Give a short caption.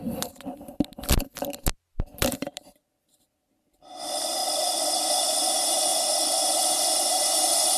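Yellow rubber chicken toy.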